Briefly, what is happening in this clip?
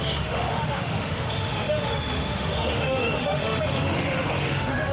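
A crowd of people talking over one another, with road traffic running and a few short, high vehicle horn toots.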